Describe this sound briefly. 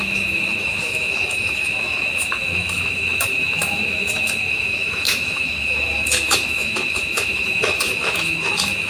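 Mouth sounds of eating rice and curry by hand: soft chewing and lip smacks.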